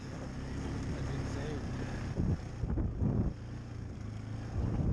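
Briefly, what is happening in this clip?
Yamaha ATV engine running under way on a trail ride.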